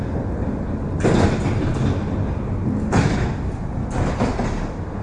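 EP2D electric train running along the line, with a short swish repeating regularly about every two seconds over the steady running noise.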